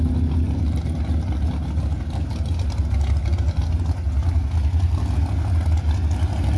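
Drag-race Camaro's engine idling loudly and steadily, with a rapid uneven pulse and no revving.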